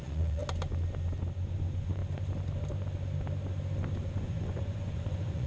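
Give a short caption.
Jeep Cherokee's engine running steadily as the Jeep drives across soft beach sand, a deep rumble heard from just over the hood.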